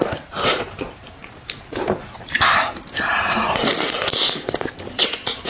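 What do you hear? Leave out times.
Close-miked eating of raw marinated crab: repeated slurping and sucking as meat is drawn out of the legs and shell, with wet chewing and sharp cracks and crunches of shell.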